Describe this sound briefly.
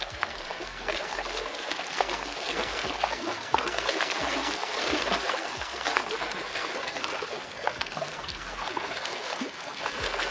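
Small waves on choppy lake water lapping and splashing, a steady wash with little irregular splashes throughout.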